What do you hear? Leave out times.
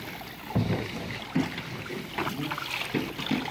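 Canoe paddles dipping and splashing in the water, with several sharp knocks scattered through.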